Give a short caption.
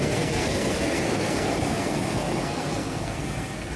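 Sea waves washing onto a rocky shore.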